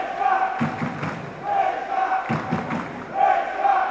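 Spectators chanting in rhythm, one held chant phrase coming round about every second and a half to two seconds.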